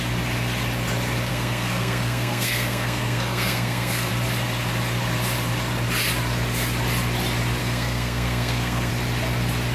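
Aquarium pump and filter running with a steady electrical hum and water moving, with a few faint ticks.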